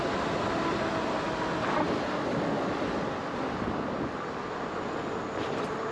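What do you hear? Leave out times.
Steady wind and road noise from riding a Himiway Cobra fat-tyre e-bike along a paved road, with a faint steady whine running under it.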